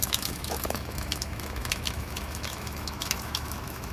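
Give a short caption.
Water streaming out of a slit cut in a taped water balloon and splashing where it lands.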